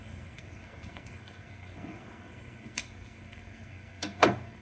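Steel lathe parts handled by hand: a light metallic click about three seconds in, then two clunks in quick succession near the end as the quick-change tool post is set down on the lathe bed.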